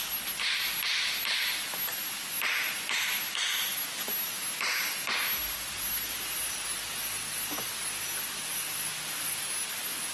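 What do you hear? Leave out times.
Hammer driving nails into wooden boards.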